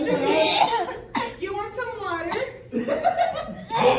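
People talking and laughing, the words unclear.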